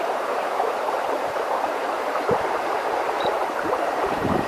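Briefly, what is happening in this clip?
A steady rushing noise like running water fills the background. Faint thin whines from the small electric motors of a radio-controlled model tractor and tipping trailer sit over it, with a few light clicks.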